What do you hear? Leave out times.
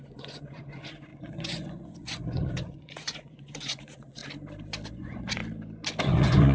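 Toyota Hilux engine working hard up a rutted dirt hill climb.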